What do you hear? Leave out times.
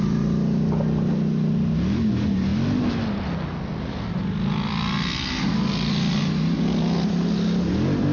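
ATV engine under way on a dirt trail, its revs rising and falling repeatedly with the throttle.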